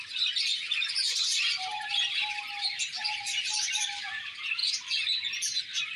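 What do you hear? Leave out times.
A flock of budgerigars chattering and warbling continuously in a busy, many-voiced chorus of high chirps, with a few short lower notes now and then.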